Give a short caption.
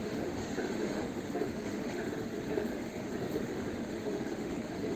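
Newag Impuls 36WEh electric multiple unit pulling away.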